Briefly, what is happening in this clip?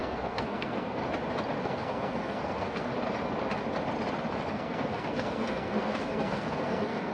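Cumbres & Toltec narrow-gauge steam train's cars rolling past, steel wheels clicking steadily over the rail joints with a dense running rumble.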